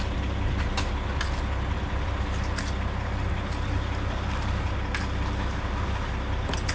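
A heavy diesel engine running steadily close by, with scattered sharp clicks and knocks over it.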